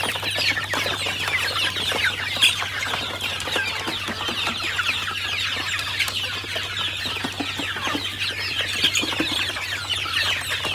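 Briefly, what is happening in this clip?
A flock of chickens clucking continuously while they peck at live black soldier fly larvae in a plastic tray, with scattered sharp pecking taps, over a steady low hum.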